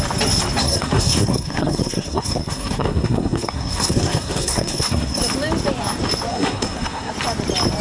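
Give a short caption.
Indistinct voices of several people talking, over many uneven clicks and knocks.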